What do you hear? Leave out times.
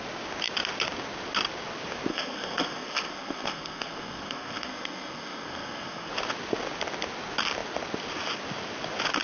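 Ski boots clicking and scraping against tech (TLT) pin binding toe pieces and the snow while stepping in. The sharp irregular clicks come in groups.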